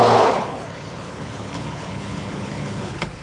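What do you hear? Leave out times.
Car engine revving up and down as the stuck car fails to get moving.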